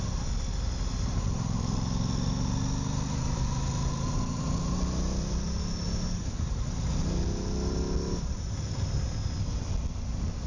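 Aprilia Tuono 660's parallel-twin engine pulling hard under acceleration. Its note climbs and drops back twice as the bike shifts up through the gears, over steady wind rush.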